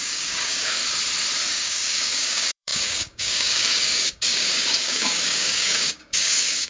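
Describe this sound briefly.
Compressed-air paint spray gun hissing in repeated bursts as the trigger is pulled and released.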